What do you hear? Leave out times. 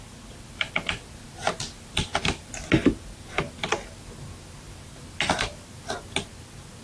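Typing on a compact mechanical keyboard: keystrokes in irregular bursts with short pauses between them, each key giving a deep, thocky popping click.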